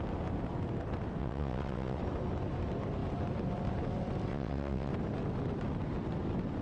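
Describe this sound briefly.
Four-cylinder stock car engine running hard at racing speed, heard from inside the car: a loud, steady drone whose pitch rises and falls a little, over heavy low rumble and wind noise.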